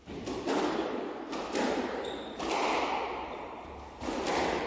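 Squash rally: the ball cracks off rackets and the walls about seven times, often two hits in quick succession, each ringing in the enclosed court. A brief high squeak a little after two seconds, typical of a shoe sliding on the wooden floor.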